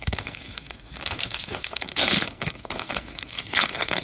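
A 2019 Topps Heritage Minor League card pack's paper wrapper being crinkled and torn open by hand, with a run of crackling rips that is loudest about two seconds in.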